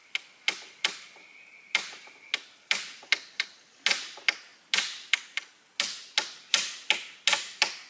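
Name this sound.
wood chopping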